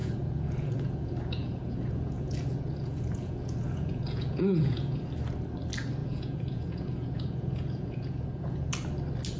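Close-miked mouth sounds of someone eating pork neck bone meat: soft wet chewing and lip smacks, with a short hummed 'mm' about halfway through. A steady low hum runs underneath.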